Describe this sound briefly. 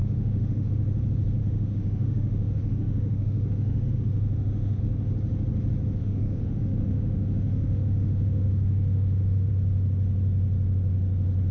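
Scania S520's V8 diesel engine droning steadily, heard inside the truck's cab, pulling a 48-tonne load.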